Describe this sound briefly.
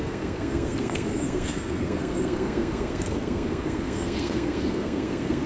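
Outdoor ambience: a steady low rumble, with faint high chirps scattered throughout and a few sharp crackles.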